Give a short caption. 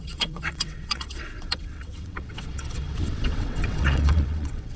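Scattered sharp metallic clicks and clinks of hand tools and tractor drivetrain parts being handled during repair work.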